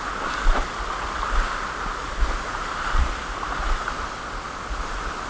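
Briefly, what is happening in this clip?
Small waves washing and breaking in shallow seawater, a steady hiss, with wind buffeting the microphone in irregular low thumps.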